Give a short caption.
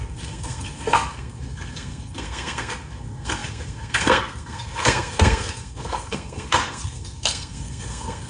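Kitchen handling noise: scattered knocks and clinks of dishes and utensils at irregular intervals.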